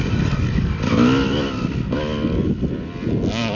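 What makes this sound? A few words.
dirt bike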